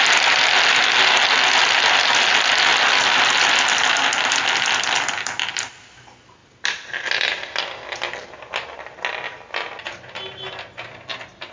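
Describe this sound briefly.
Glass marbles rolling down a wooden slope along a winding channel.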